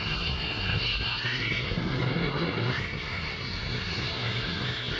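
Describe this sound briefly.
USAF F-16C jet engine noise from the airfield.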